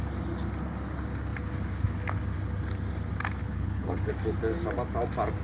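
Steady low outdoor rumble with a few light clicks, and faint voices talking in the background in the last couple of seconds.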